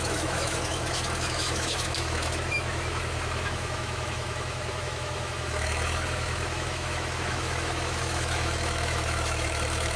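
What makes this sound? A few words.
bulldozer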